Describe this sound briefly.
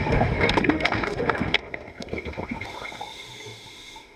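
Scuba diver breathing through a regulator underwater.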